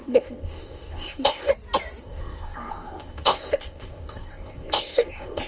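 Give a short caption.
A person coughing close to the microphone, repeatedly in short, loud bursts, over quieter chatter.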